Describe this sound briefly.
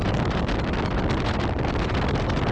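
A vehicle driving over a rough gravel off-road track: steady engine and tyre noise, with wind buffeting the microphone.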